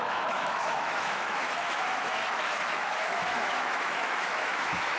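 Large theatre audience applauding steadily after a punchline.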